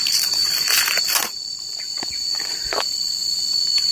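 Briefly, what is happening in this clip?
A steady, high-pitched insect chorus.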